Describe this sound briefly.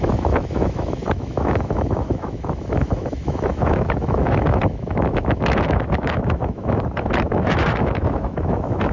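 Strong wind blowing across the microphone in uneven gusts, a dense low rumble with constant crackling buffets.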